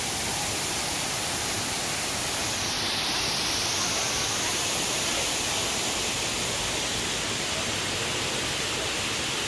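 Waterfall: falling water making a steady, even rush.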